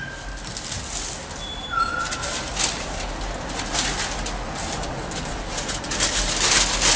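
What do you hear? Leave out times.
Large sheets of paper sewing pattern rustling and crinkling as they are handled and smoothed flat over fabric, with a few sharp knocks as heavy pattern weights are set down on them.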